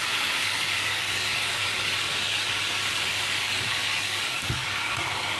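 Pork chop sizzling and bubbling in oil and its own juices in a nonstick frying pan, a steady hiss, with a faint low hum under it. A couple of light knocks come near the end.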